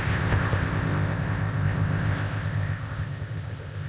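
A steady low hum with a faint hiss on the recording's audio line, fading a little near the end.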